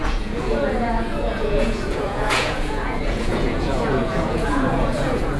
Ministry of Health and Welfare, Taipei - Elevator
in the Elevator, Sony PCM D50 + Soundman OKM II